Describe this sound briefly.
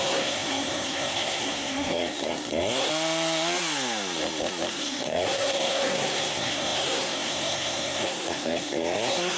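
Stihl MS 250 two-stroke chainsaw running on its first operations check.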